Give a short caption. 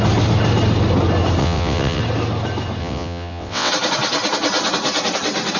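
Toy train running along plastic track: a low hum with fine, fast ticking that fades as the train draws away.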